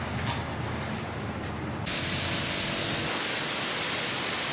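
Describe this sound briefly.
Car-wash high-pressure lance spraying water onto a car.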